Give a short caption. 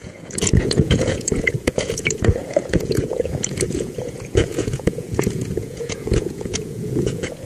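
Muffled underwater sound heard through a camera's waterproof housing: sharp knocks and clicks of the housing being handled, and bursts of bubbling from scuba divers' exhaled breath, over a low steady hum.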